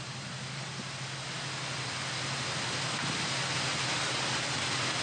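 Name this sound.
noise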